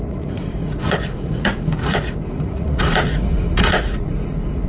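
Kitchen knife chopping shallots on a wooden chopping board: about six sharp taps of the blade hitting the board, unevenly spaced.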